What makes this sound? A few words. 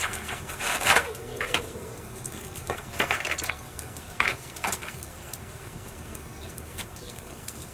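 wood fire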